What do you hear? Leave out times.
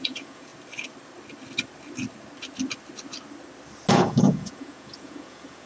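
Screwdriver blade scraping paint off a painted mill casting: scattered short scratches and clicks.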